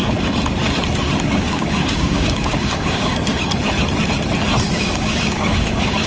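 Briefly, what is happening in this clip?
Sougayilang round baitcasting reel being cranked steadily to bring up a hooked fish, a low steady whirr mixed with wind rumble on the microphone.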